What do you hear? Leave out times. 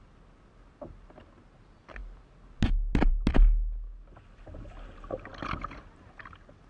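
A paddle knocking and scraping against a plastic kayak hull, with some water swishing.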